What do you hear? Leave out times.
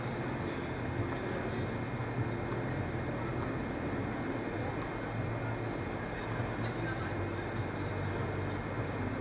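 Steady low hum of the ventilation and air-conditioning filling a large indoor tennis hall, with faint voices and a few soft tennis ball hits on top.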